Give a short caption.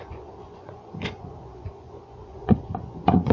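Handling noise: a few faint clicks.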